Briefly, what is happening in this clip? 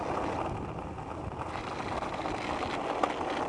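Skateboard wheels rolling steadily over street asphalt.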